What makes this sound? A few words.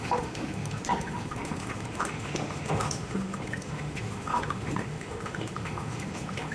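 dripping water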